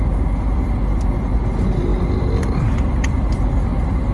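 Steady low rumble of a car running, with a few faint clicks.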